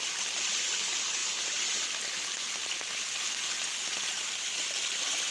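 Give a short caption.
Rainwater rushing down a narrow, rain-swollen channel.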